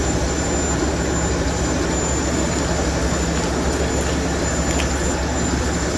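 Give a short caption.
Fuel tanker truck's diesel engine running with a steady, even low drone.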